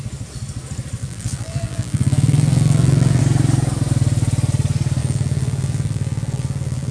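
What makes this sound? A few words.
engine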